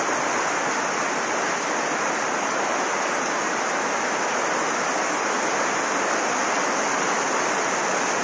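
Heavy rain pouring down while floodwater rushes through the street: a loud, steady, unbroken noise of water.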